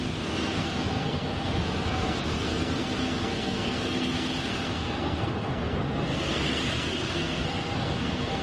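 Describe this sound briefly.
Loaded freight wagons of a works train rolling past on the rails: a steady, continuous rumble of wheels and wagons.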